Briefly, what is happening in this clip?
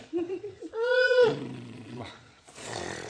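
A young child's voice.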